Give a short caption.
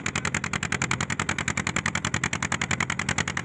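Boat engine running steadily under way, a fast, even pulsing of engine strokes with a steady low drone.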